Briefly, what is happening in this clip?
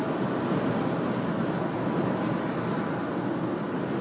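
Steady engine and road noise of a car being driven.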